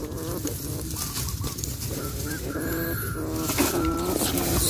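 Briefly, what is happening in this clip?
An animal's short, pitched calls repeating over and over, with the clicks and rattles of wire cage traps being handled.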